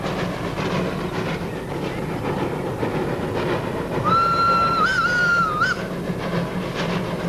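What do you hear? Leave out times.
Achenseebahn steam rack locomotive running uphill under load, with steady exhaust beats and rail noise.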